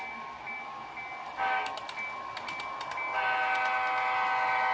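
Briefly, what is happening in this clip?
Horn of an HO-scale model EMD SD45-2 diesel locomotive, sounded in the grade-crossing pattern: long, long, short, long. It grows louder as the train approaches, with light clicking of the wheels on the track.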